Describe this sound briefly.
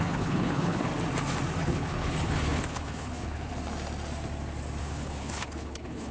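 Dodge Ram 2500 pickup's engine running as the truck pulls away towing a trailer.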